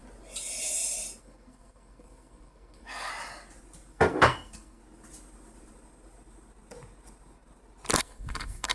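A ceramic mug knocked down onto a hard surface twice, a little before halfway, after two short hissy sounds. Near the end comes a quick run of clicks and bumps from the camera being handled.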